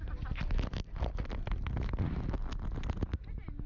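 Indistinct chatter of several people, with wind buffeting the microphone in a constant low rumble and scattered clicks and rustles of handling throughout.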